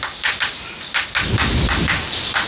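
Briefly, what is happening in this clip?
Chalk tapping and scraping on a blackboard as words are written: a faint, irregular run of short clicks.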